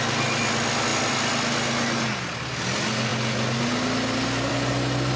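Tow truck engine running at raised speed to drive its winch, which is pulling a submerged pickup out of the water. The engine note sags about two seconds in, then picks up again a little higher.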